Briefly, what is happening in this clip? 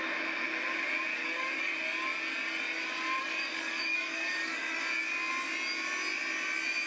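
DEC RZ29B-VA 4.3 GB SCSI hard drive spinning up.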